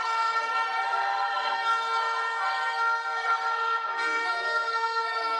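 A loud, steady horn-like tone held at one pitch, with many overtones.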